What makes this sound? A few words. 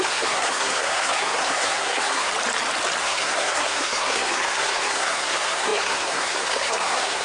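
river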